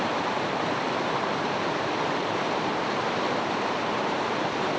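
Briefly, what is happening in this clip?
Mountain stream rushing over rocks in small rapids: a steady, loud rush of water.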